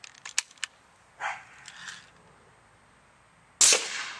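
Homemade .50-caliber compressed-air QEV cannon firing once near the end: a single sharp blast with a short decaying tail. Before it come a few light clicks and a couple of short scrapes as the gun is readied.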